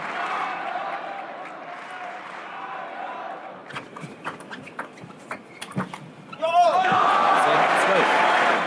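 Table tennis rally in a crowded hall: a quick run of sharp clicks of the ball off bats and table over the murmur of spectators, then the crowd breaks into loud cheering for about two seconds as the point ends.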